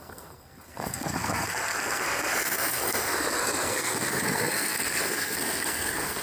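Water running steadily out of a drain between paddy fields, which is being opened to drain the field. The flow starts about half a second in.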